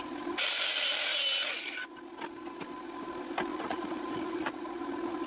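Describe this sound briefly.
MIG welder tacking steel patch metal.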